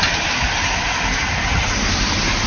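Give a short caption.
Road traffic.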